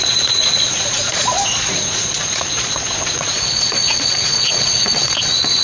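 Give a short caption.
Rainforest chorus of calling frogs and insects: a steady high-pitched trill throughout.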